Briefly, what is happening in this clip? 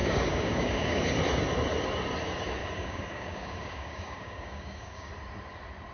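Class 450 Desiro electric multiple unit pulling away and accelerating, its wheels and motors growing louder as the carriages run past.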